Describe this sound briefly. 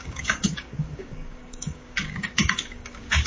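Computer keyboard typing: irregular keystrokes in short runs.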